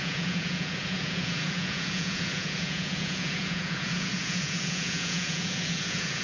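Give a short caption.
Marine One, a Sikorsky VH-3D helicopter, running on the ground with its twin turbine engines: a steady rushing noise with a constant high turbine whine and a low hum.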